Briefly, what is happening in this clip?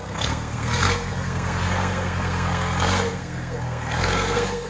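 Zetor 7245 tractor's four-cylinder diesel engine running, its speed rising and falling as the front loader digs into and lifts manure.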